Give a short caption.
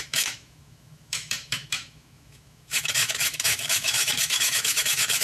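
Whole nutmeg grated on a metal box grater.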